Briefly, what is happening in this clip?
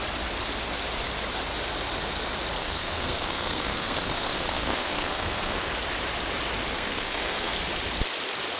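Fast-flowing stream water rushing over rocks, a steady, even rushing sound.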